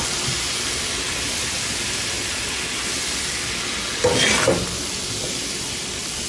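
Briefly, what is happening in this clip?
Cabbage-and-potato sabzi being scooped out of a hot stainless-steel pan.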